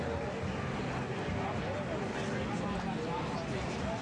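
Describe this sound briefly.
Crowd chatter: several people talking at once, none clearly, over a steady low rumble.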